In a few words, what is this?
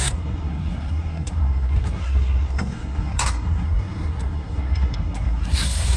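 cordless drill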